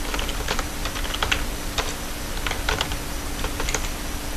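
Typing on a computer keyboard: an irregular run of short key clicks as a word is typed, over a steady low background hum.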